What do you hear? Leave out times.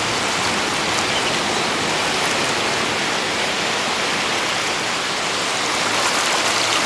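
Small waves washing over a rocky, shelly shore as a steady rush.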